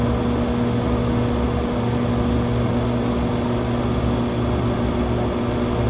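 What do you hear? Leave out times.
Steady cockpit hum of an airliner flight simulator, a low rumble with a constant droning tone and a light hiss, unchanging throughout.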